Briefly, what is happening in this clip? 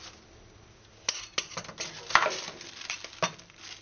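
Clear plastic bag of dried herbs crinkling as it is picked up and handled.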